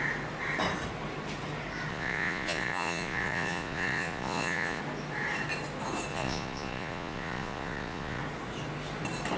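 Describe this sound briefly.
Hand-eating at a table: a metal spoon clinks and scrapes against serving bowls and a plate, and rice is mixed by hand on the plate.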